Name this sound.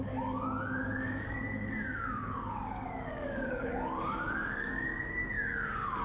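siren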